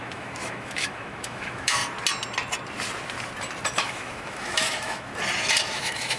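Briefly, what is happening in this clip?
Metal tongs clinking and scraping against a steel fire pit and knocking pieces of wood about as a fire is being built.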